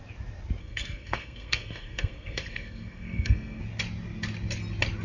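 Steel swords striking each other and plate armour in a fast, irregular run of about a dozen sharp metallic clacks, heard at a distance; the blows start about a second in and stop just after five seconds.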